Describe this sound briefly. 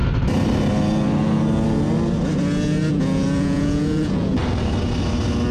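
A pack of motorbike engines running together, loud and continuous.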